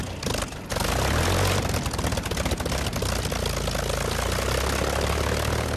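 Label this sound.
aircraft engine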